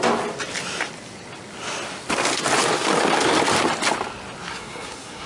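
Crackling and crunching of dumpster contents being handled and shifted about, in two bursts, the second louder, with a few sharp clicks.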